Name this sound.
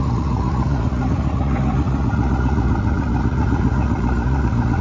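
race car engine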